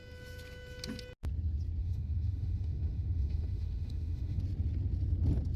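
Low rumble of a car's engine and road noise heard inside the cabin, much louder after an abrupt cut about a second in. Before the cut a faint steady high tone with overtones sits over the rumble.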